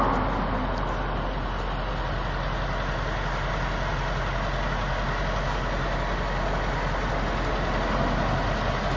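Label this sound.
diesel engine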